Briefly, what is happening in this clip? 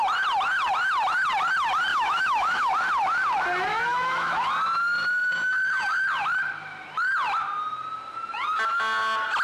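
Police car sirens. A slow wail rises and falls.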